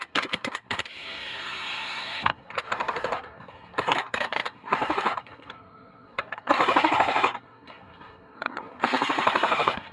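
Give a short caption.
Airsoft electric guns firing full-auto.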